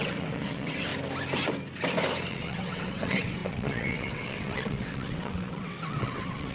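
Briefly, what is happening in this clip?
Radio-controlled monster trucks racing, their motors whining, with the pitch rising and falling as the throttle changes.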